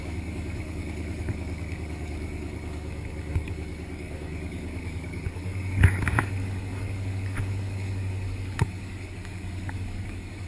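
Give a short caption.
Off-road vehicle's engine running steadily at low revs as it crawls along a rutted dirt track.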